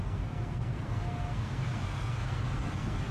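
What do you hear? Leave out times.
Wind buffeting the microphone.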